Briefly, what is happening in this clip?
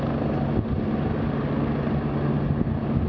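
AgustaWestland AW109 twin-turbine helicopter running on the pad, a steady turbine and rotor hum.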